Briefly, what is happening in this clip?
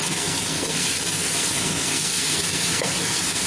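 Sliced onions and chopped tomatoes sizzling in oil in an aluminium pot while a wooden spoon stirs and scrapes them.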